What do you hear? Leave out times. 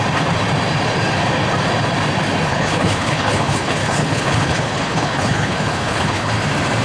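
Freight train of tank cars and boxcars rolling past: steady, loud noise of steel wheels running on the rails, without a break.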